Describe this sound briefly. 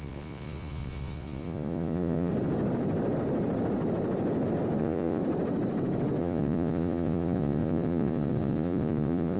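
Helicopter engine and rotor noise recorded aboard a news helicopter filming from the air.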